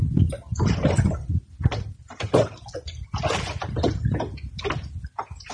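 Sea water slapping and sloshing against the hull of a small outrigger fishing boat, in irregular splashes.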